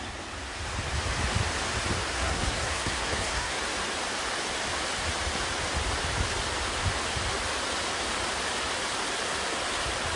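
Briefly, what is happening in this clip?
Boksungtang waterfall pouring into its plunge pool: a steady, even rush of falling water.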